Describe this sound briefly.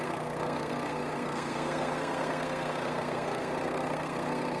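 Engine of a homemade wakeboard winch running steadily at a constant speed as it pulls the rider.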